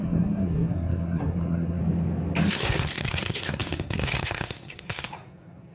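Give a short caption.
WIM MIG WELD 350 SEF CO2 MIG welding machine humming steadily while switched on and ready.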